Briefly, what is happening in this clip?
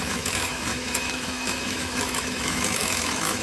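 Electric hand mixer running steadily as its beaters work pumpkin into the batter.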